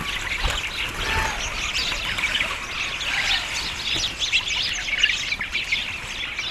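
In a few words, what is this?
pigeon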